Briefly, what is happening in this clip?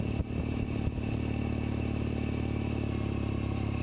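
Triumph Thruxton's parallel-twin engine running at a steady throttle while the bike is held leaned over through a long continuous turn.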